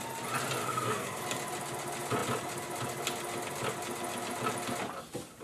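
Brother sewing machine running steadily as it stitches black sequin fabric. The motor speeds up about half a second in, then stops shortly before the end.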